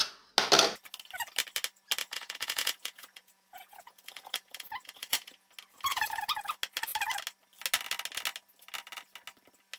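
Hands pressing and tucking soft, butter-coated dough pieces on a wooden board: sticky handling noises and small knocks on the board, in several bursts with short pauses.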